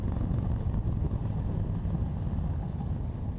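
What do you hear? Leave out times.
Motorcycle engine running steadily at highway speed from the rider's seat, with wind and road noise over it.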